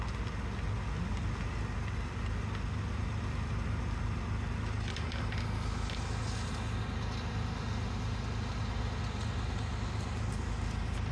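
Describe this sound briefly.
Steady low rumble of cars on the move: engine, tyre and road noise.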